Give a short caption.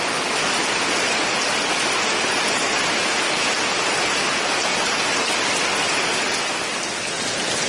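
Steady rain falling, an even hiss of many drops.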